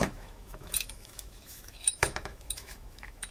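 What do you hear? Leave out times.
Scattered clicks and light knocks of hard plastic and metal camera gear being handled: a Zenmuse X5 gimbal camera being unclipped from the DJI Osmo handle and its adapter and set down on a workbench mat.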